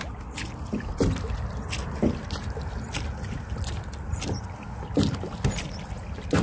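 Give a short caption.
Small boat being rowed slowly with oars: scattered clicks and knocks from the oars, with a few louder knocks, over a low water noise.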